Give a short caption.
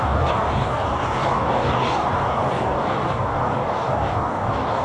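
Turbine engine of a BVM Ultra Bandit RC jet flying at a distance: a steady jet roar that holds at an even level.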